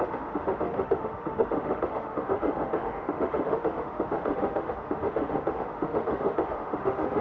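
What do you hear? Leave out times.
Passenger coaches of an express train running through at speed, their wheels clattering rapidly and rhythmically over the rail joints.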